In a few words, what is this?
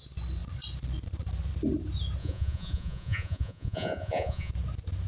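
spoon and tumbler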